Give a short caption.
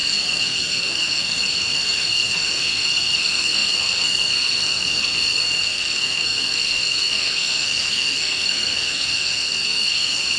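F-15 jet engines.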